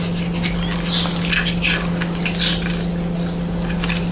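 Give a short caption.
Light plastic clicks and scraping as snap-on landing legs are pushed onto the plastic body of a JJRC H31 quadcopter. A few short high chirps come through, over a steady low hum.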